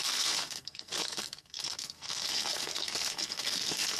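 Clear plastic bag crinkling as multimeter test leads are handled and pulled out inside it. The crinkling comes on and off, with short pauses about one and two seconds in.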